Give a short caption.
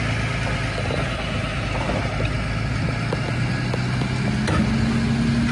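Vehicle engine idling steadily, with a few sharp knocks.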